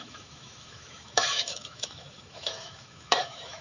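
Metal tongs scraping and clacking against a metal frying pan while lifting fried swamp cabbage fritters from the oil. There are a few short strokes, the loudest a little over a second in and a sharp knock near the end, over faint sizzling oil.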